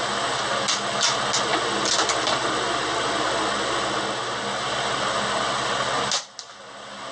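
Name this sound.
rifle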